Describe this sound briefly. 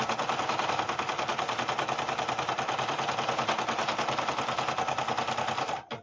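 Brother PE770 embroidery machine stitching a tack-down stitch on an applique piece.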